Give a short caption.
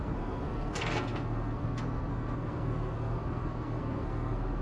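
Massey Ferguson 8470 tractor's diesel engine running steadily, driving a Meyer silage bagger through its 1000 PTO shaft, with several sharp knocks and clanks from the machinery.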